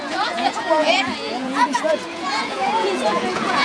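A crowd of schoolchildren chattering close by, many voices overlapping at once; one voice says "hivi hapa" in Swahili about two seconds in.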